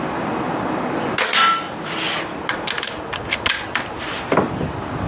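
A Brocock Compatto PCP air rifle fires a single shot, a sharp crack. About a second later its side-lever action is cycled to load the next pellet, giving a quick run of metallic clicks and then one more click.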